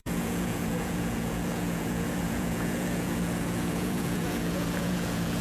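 Steady low hum of air-conditioner outdoor units, a few steady low tones over a dull drone. The sound cuts out for an instant just after the start.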